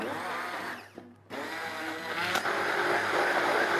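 Handheld immersion blender running in a small stainless-steel saucepan of mango curd, emulsifying the butter into it. There is a brief gap about a second in, then it starts again and runs steadily.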